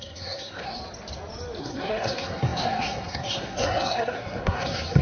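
Live basketball court sound: sneakers squeaking on the hardwood floor in short bending squeals, with a few thuds of the ball bouncing.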